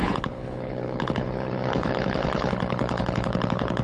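Rapid machine-gun fire, a fast, even stream of shots starting about a second in, over a steady low drone.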